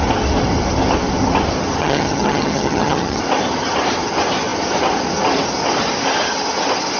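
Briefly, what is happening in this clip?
Chichibu Railway freight train of steel hopper wagons rolling past at low speed, wheels clicking over the rail joints with some wheel squeal.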